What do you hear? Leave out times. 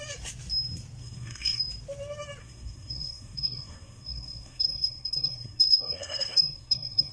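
A baby goat bleating in short, high-pitched calls.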